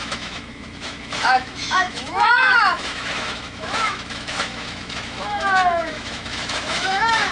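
High-pitched voices of young children, a string of short squeals and calls that rise and fall in pitch, several of them close together about one and a half to two and a half seconds in and more near the end.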